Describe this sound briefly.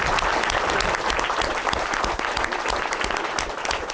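Audience applauding.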